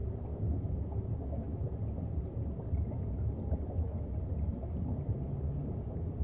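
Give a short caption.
Underwater ambient sea noise: a steady low rumble with a crackly texture.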